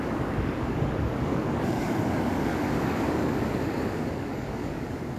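Ocean surf breaking steadily on a sandy beach, with wind rumbling on the microphone.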